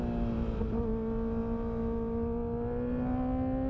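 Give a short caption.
Kawasaki ZX-4RR's 399 cc inline-four engine revving high under hard riding. Its pitch rises and falls through the bends, with sudden steps at the gear changes, over steady wind rush.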